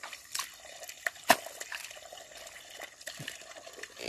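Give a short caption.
Shallow muddy water splashing and trickling as hands pat wet mud and bare feet wade through it: many small, irregular splashes and squelches over a faint steady trickle.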